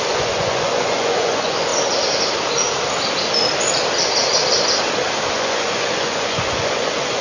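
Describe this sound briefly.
Steady outdoor background hiss of natural ambience.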